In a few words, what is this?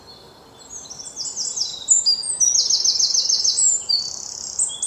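bird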